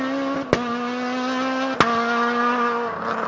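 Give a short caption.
Rally car engines at full throttle, the pitch climbing and dropping back with each gearshift. The first car is a Group B Audi Sport quattro E2 with a turbocharged five-cylinder.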